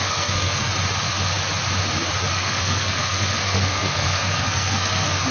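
Steady rushing of water pouring over a concrete weir's stepped spillway, an even noise with a low rumble underneath that does not change.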